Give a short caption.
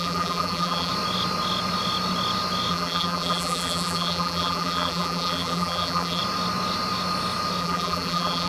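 Insects chirping in a fast, even pulse, over a steady low hum and a thin steady high tone.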